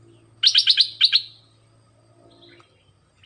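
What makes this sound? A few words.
bulbul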